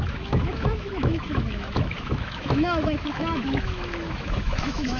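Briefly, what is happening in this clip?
Water sloshing against a moving kayak's hull on a lake, with occasional knocks on the hull and wind rumbling on the microphone.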